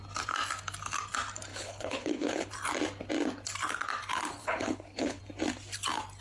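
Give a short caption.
Chunks of hard white ice being bitten and chewed close to the microphone: a dense run of irregular, crisp crunches that keeps going without a break.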